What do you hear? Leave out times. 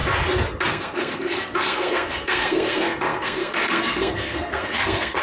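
Chalk scratching on a chalkboard as words are written, in short, irregular strokes with small taps.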